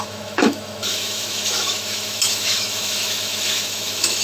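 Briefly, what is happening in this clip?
A steel spatula stirring and scraping poha in a steel kadhai over a low sizzle.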